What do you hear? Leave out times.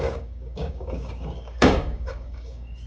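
Metal mini tart pans being set down and shifted on a metal baking sheet.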